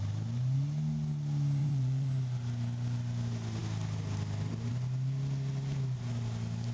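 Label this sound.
car engine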